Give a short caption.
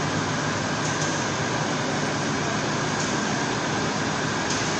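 Gauze drying machine running: a steady, even mechanical whir with a faint hum, and occasional faint clicks.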